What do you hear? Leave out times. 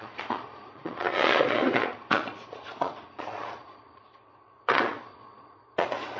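Kitchenware being handled on a countertop: a series of sharp knocks and clatters.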